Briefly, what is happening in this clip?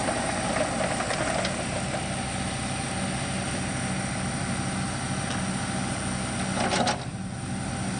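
Kubota four-cylinder turbo diesel engine of a Bobcat 435ZHS mini excavator running at a steady speed, with a few brief abrupt breaks.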